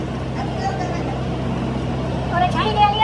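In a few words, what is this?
lathe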